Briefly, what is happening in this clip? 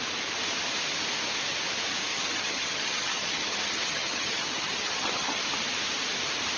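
Water of a shallow forest stream rushing and cascading over rocks.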